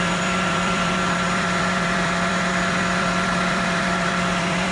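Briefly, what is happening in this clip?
Steady mechanical drone of shop machinery.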